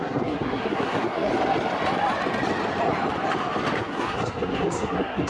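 A wooden roller coaster train rumbling and clattering along its wooden track, with people's voices mixed in.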